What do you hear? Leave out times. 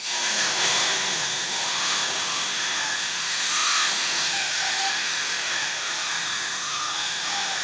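Battery-powered circular saw running and cutting through a butcher-block slab.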